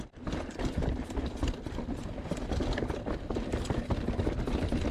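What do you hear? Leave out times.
Mountain bike descending a rough dirt forest trail: a continuous rumble of tyres over dirt and roots with wind on the microphone, broken by frequent knocks and rattles of the bike over bumps.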